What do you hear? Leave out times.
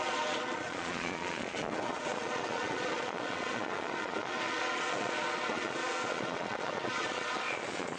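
A freight train's diesel locomotive horn sounding in several long blasts while a string of tank cars rolls past, their wheels clicking over the rail joints.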